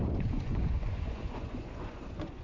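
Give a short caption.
Enduro mountain bike riding down a rocky trail: tyres crunching over stones and dirt, the bike clattering and rattling over the bumps, with wind rushing across the microphone.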